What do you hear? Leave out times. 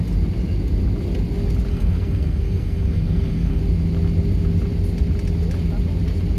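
Airliner cabin noise while taxiing after landing: a steady low rumble of the jet engines at low power and the wheels rolling on the pavement, with a steady hum that fades in and out.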